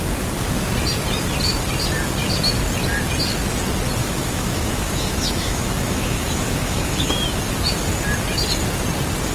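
Steady low background noise of open-air ambience, with scattered faint bird chirps and short curling calls, and a faint, high, broken line of sound that sounds like an insect above them.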